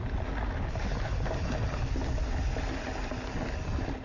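Wind rushing over a GoPro's microphone while riding a mountain bike, with the steady low rumble of the tyres rolling and a few faint rattles from the bike.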